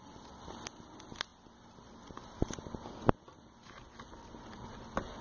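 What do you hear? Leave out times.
Soft crackling and scattered sharp clicks as a paper backing sheet is slowly peeled off a vinyl decal held on transfer tape.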